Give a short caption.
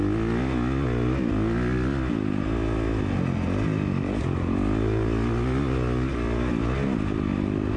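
Honda CRF450R's single-cylinder four-stroke engine heard from on board, revving up and falling back again and again as it is ridden hard around a motocross track.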